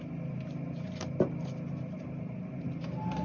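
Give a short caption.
A steady low hum.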